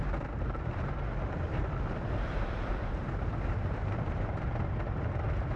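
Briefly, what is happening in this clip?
Wooden roller coaster train (The Legend's PTC train on its CCI wooden track) running at speed, heard from on board: a loud, steady rumble with no let-up. It is a notoriously rough-riding track that still pounds its riders.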